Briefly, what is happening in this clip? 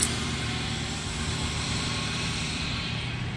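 Engine of a Marine Travelift boat hoist running steadily under the load of a cabin cruiser.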